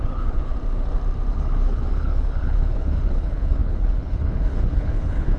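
Hero Xpulse 200T single-cylinder motorcycle running at steady riding speed, under heavy wind rumble on the microphone. A faint, thin high tone wavers slightly throughout.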